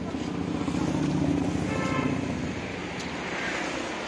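A motor vehicle passing, its low engine rumble swelling about a second in and then easing off.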